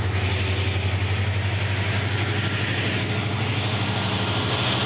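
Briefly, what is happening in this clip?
Diesel locomotive working at full power as an express train pulls out, with a loud, steady low throb.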